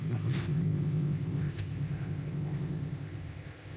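A motor vehicle's engine running with a steady low hum, strongest in the first couple of seconds and fading away about three seconds in.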